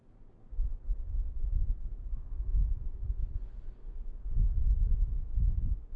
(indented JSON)
{
  "title": "Tt. Vasumweg, Amsterdam, Nederland - Wasted Sound Damen Warehouse",
  "date": "2019-10-16 16:29:00",
  "description": "The wasted sound coming from a big shipyard warehouse.",
  "latitude": "52.41",
  "longitude": "4.88",
  "altitude": "2",
  "timezone": "Europe/Amsterdam"
}